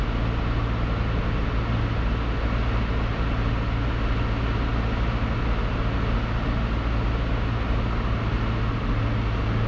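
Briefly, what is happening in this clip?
Cessna 152's four-cylinder piston engine and propeller droning steadily in the cabin in flight.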